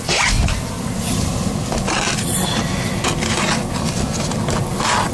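Short scrapes and rustles in a plastic tub as food dishes and egg crates are moved around, five or six in all, over a steady low rumble.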